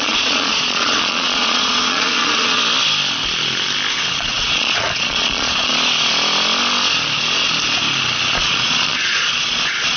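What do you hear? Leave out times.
Enduro dirt bike engine heard close up from the rider's helmet, its pitch rising and falling again and again as the throttle is worked on a forest trail. Occasional short knocks are heard over it.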